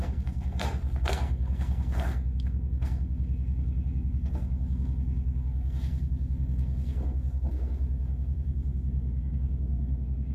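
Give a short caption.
Steady low hum throughout.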